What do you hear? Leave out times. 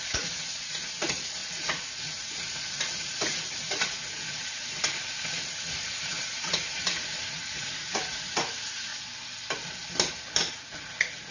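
Sliced carrots sizzling in a steaming stainless steel saucepan with a lump of butter, with a steady hiss.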